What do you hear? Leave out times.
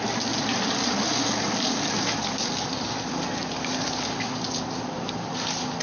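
Steady hiss of water spraying from a spinning lawn sprinkler onto the grass.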